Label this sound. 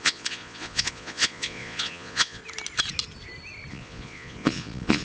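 carburettor float chamber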